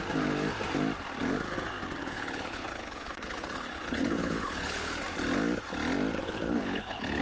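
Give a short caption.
KTM EXC 300 two-stroke enduro motorcycle being ridden, its engine revving up and down.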